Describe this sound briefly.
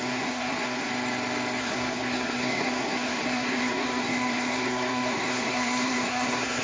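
Electric meat-and-bone band saw running with a steady hum and whine while its blade cuts through a whole fish.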